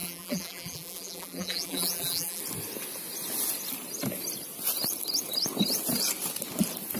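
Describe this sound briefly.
Footsteps on dry, cloddy tilled soil, with birds chirping in quick runs of short repeated notes in the background.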